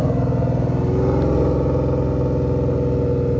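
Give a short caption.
2018 Ford Mustang GT's 5.0-litre V8 idling at the exhaust, a steady low rumble.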